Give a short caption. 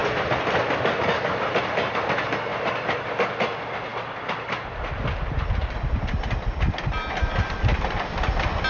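Soo Line 2719's steam passenger train passing close: a steady rush of the 4-6-2 Pacific locomotive and the passenger cars rolling over the rail joints.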